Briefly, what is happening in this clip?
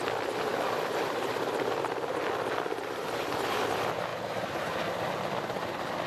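Mi-8 helicopter's rotors and turbine engines running steadily with a continuous drone and hum. The sound changes abruptly several times.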